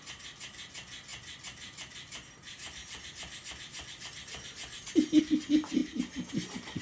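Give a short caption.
Flippity Fish cat toy's small battery motor buzzing, flapping the fish in a fast, even rhythm.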